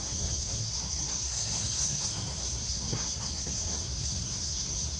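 Insects droning steadily at one high pitch, over a constant low rumble.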